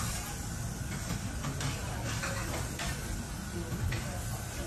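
Food sizzling on a hot teppanyaki steel griddle, with a few sharp clinks of a metal spatula striking and scraping the plate.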